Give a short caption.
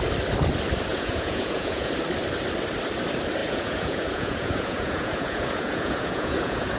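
Steady rush of flowing creek water.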